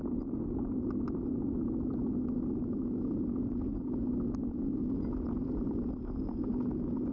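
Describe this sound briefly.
Steady rumbling noise from a bicycle-mounted camera riding along a city street: wind, road and traffic noise.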